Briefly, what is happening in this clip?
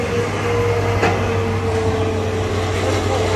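Hydraulic excavator's diesel engine running steadily with an on-and-off hydraulic whine as it works the boom and bucket, while it loads sand into a dump truck.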